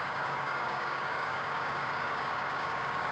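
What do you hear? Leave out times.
Caterpillar D6H crawler dozer's six-cylinder diesel engine idling steadily.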